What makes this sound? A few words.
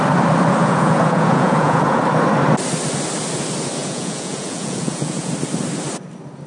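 wind noise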